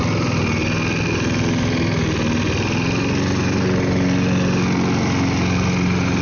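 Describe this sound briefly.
1981 Roper 22-inch push mower's vertical-pull Briggs & Stratton engine running steadily as the mower cuts grass.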